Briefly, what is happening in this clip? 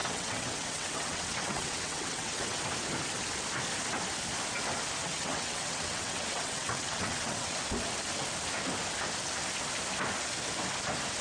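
Hailstorm with heavy rain: hailstones and rain pelting down in a dense, steady hiss, with many sharp ticks of stones striking.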